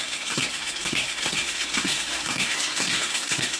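Model ball-top vertical hit-and-miss engine running, with a regular clacking about twice a second. It is driving a small generator that is lighting two LED bulbs.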